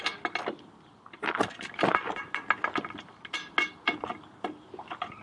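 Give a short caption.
Metal clinks and clicks as the wing-nut clamp bolts around an autoclave's lid are unscrewed and let drop, knocking against the pot's rim, at an irregular pace.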